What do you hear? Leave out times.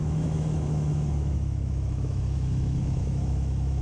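KTM 1290 Super Adventure S V-twin engine running steadily under way.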